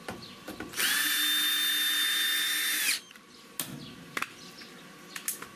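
Cordless drill/driver running steadily for about two seconds, driving a Torx T27 bolt into the dryer's door hinge, then stopping sharply. A few short sharp clicks follow.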